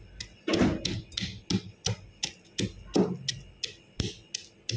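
Pestle pounding whole unpeeled garlic in a mortar, a steady run of sharp knocks about three a second, with a couple of heavier blows about a second in and about three seconds in.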